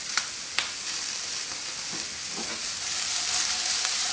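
Shrimp sizzling in a hot skillet at medium-high heat as pepper strips and basil are added, with two sharp clicks in the first second. From about three seconds in the sizzle gets louder as the pan is shaken to toss the food.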